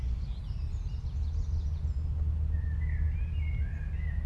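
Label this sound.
bird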